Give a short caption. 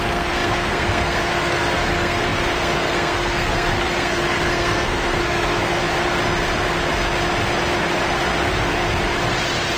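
Johnford SL-250-2SD CNC slant-bed lathe running: a steady machine hum and hiss with a constant mid-pitched whine.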